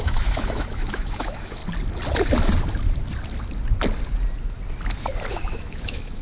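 Hooked rainbow trout splashing and thrashing at the surface as a landing net is dipped into the water to scoop it, irregular splashes with a sharper one about two and a half seconds in, over a steady low rumble.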